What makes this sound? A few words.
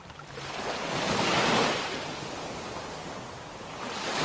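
sea waves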